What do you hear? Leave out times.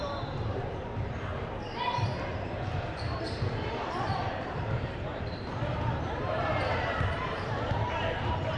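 Chatter of many voices in a large gym during a break in play, with a basketball bouncing now and then on the hardwood floor.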